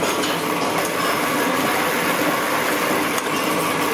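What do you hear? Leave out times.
Motor-driven nut tapping machine running steadily as it threads nut blanks, a continuous mechanical drone with no distinct strokes.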